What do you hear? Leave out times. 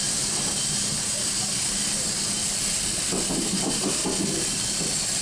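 Steady hiss.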